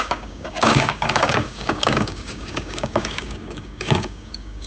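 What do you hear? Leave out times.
Hard plastic toy cases and cardboard boxes being moved and set down on a table: a string of irregular clicks, knocks and clatters.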